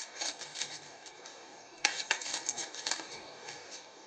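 A knife cutting through a crisp pan-toasted sandwich on a plate: irregular crunches, scrapes and clicks of the blade against the plate, in two short spells, the louder one starting about two seconds in.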